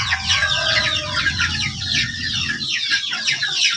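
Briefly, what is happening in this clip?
Chickens clucking, over a dense high chirping or peeping that runs on throughout.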